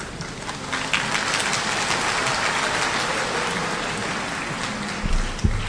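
Audience applauding. The clapping starts about a second in, holds steady and eases off near the end, where a few low bumps are heard.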